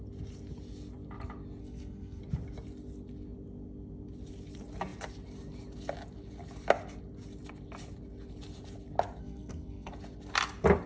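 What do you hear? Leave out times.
Small metal pistol parts being handled and set down on a cloth-covered table.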